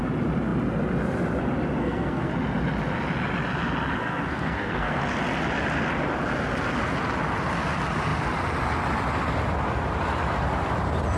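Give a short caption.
Steady road traffic.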